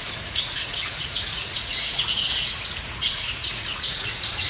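Outdoor ambience: a steady high insect trill and scattered bird chirps, with one sharp click about half a second in.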